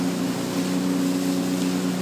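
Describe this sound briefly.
Sea-Doo personal watercraft's engine running at a steady, unchanging pitch while underway, with the hiss of spray and wind over it.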